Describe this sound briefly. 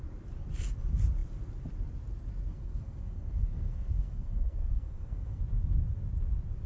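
Wind buffeting the microphone as a steady low rumble.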